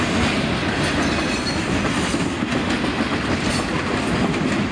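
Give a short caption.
Freight train cars (loaded centerbeam lumber flatcars and boxcars) rolling past at close range: a steady rumble of steel wheels on rail with continual clatter and clicks from the trucks and rail joints.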